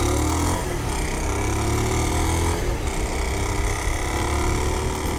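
Motorcycle riding at speed, its engine pitch rising, dropping about two and a half seconds in and rising again, under heavy wind rumble on the handlebar-mounted microphone.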